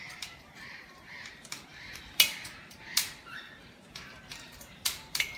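A cockatoo making four short, sharp, loud sounds, two around the middle and two close together near the end, over faint background noise.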